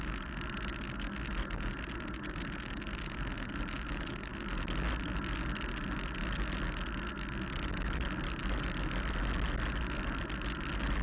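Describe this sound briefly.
Steady wind rush buffeting the microphone of a camera moving fast downhill, with tyre hiss on wet tarmac; the level swells gently now and then.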